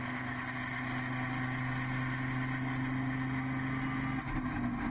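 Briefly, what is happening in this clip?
First-generation Mazda RX-7's rotary engine at racing speed, heard from on board. Its pitch climbs under full throttle.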